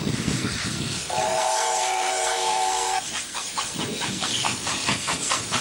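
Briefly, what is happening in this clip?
NSWGR C38-class steam locomotive 3801 running with steam hissing and a run of rapid exhaust chuffs.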